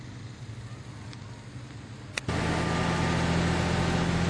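A low rumble, then a sharp click about two and a half seconds in, after which the sound jumps louder to a bus engine's steady hum heard from inside the passenger cabin.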